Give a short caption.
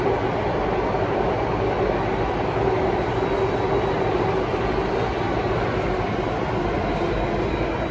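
Cabin noise of an Alstom Metropolis C830 metro car running in a tunnel.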